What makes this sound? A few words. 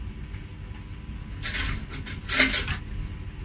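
egg beating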